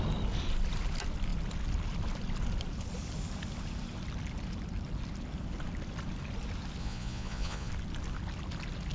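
Water washing along the hull of a kayak under way on its trolling motor: a steady low rush, with one sharp click about a second in.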